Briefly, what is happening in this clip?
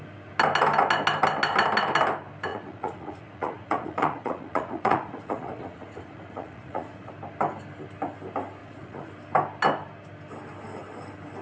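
A hand beating ghee and powdered sugar together in a glass bowl, creaming the mixture: knocking and clinking against the glass.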